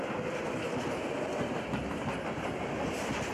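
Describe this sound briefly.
Freight train wagons rolling past close by: steady rolling noise from the wheels on the rails, with knocks from the wheels.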